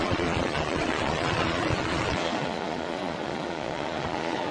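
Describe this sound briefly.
Tornado roaring at close range: a loud, steady rush of wind with a deep rumble underneath.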